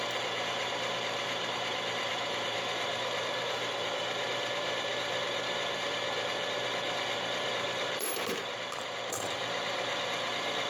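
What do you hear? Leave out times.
Frankford Arsenal Platinum Series Case Prep and Trim Center running, its motor giving a steady hum.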